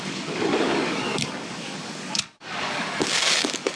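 Aerial fireworks bursting: single sharp bangs about a second and a half and two and a half seconds in, then a quick run of bangs with a spreading crackle near the end.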